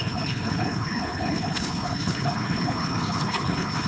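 Steady outdoor background noise: a low rumble with a constant thin high-pitched tone, and a couple of faint clicks about two and three and a half seconds in.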